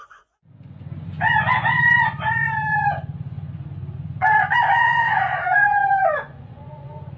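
A rooster crowing twice, each crow a few held, strained notes that fall away at the end, over a steady low hum.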